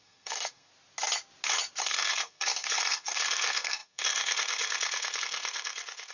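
Camera shutter firing: two single shots, then short bursts of rapid continuous shooting, and finally a long high-speed burst that fades out.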